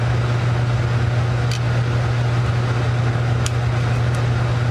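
Laminar flow hood's blower fan running with a steady, loud low hum and rush of air. A couple of faint light clicks come about one and a half and three and a half seconds in, as plastic Petri dishes are handled.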